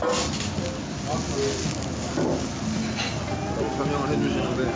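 Slices of beef tongue sizzling on a wire grill over charcoal, a steady hiss. There is a sharp clink about a third of half a second in and a few quick clicks near the end.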